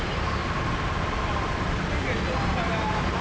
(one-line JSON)
{"title": "Chenggong Rd., Miaoli City - the train runs through", "date": "2017-03-22 16:53:00", "description": "The train runs through, Next to the tracks, Bird sound, Traffic sound\nZoom H2n MS+XY +Spatial audio", "latitude": "24.56", "longitude": "120.82", "altitude": "53", "timezone": "Asia/Taipei"}